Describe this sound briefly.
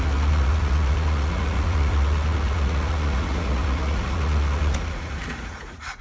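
The slipper launch's red inboard petrol engine idling steadily, with a deep low hum.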